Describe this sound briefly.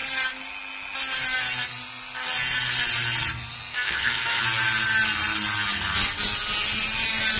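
Handheld rotary tool with a small abrasive grinding stone, running at speed and grinding rust and corrosion off an old pocket knife blade.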